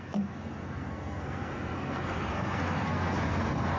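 A single sharp click as the pivoting VW emblem handle releases the rear hatch latch of a 2012 Volkswagen Beetle, followed by a steady rushing outdoor noise, like distant traffic, that slowly grows louder.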